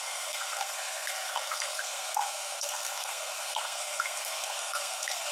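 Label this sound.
water drops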